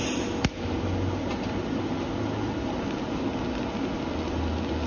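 DC TIG welding arc from a Taiwan Power TIG-200ADP inverter welder (no pulse, 4T) on a steel tube. It opens with a brief high-pitched hiss from the arc start, then a sharp click, and settles into a steady, even hiss with a low hum underneath.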